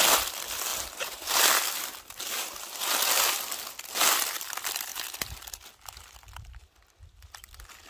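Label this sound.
footsteps in leaves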